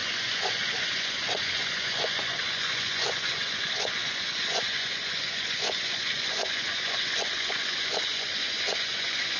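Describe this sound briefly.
Chef's knife chopping green onions on a wooden cutting board.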